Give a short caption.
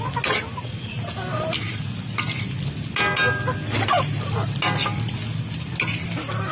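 A spatula repeatedly scraping and clanking against a steel wok as chopped pork is stirred and fried over a wood fire, with the meat sizzling. Chickens cluck now and then.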